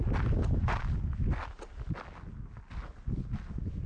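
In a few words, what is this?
footsteps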